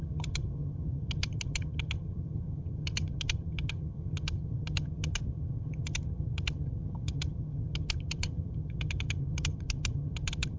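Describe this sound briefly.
Key presses on a Baofeng UV-5R handheld radio's rubber keypad: many short clicks in quick, irregular runs as a frequency is keyed in and saved to a memory channel. A steady low rumble runs underneath.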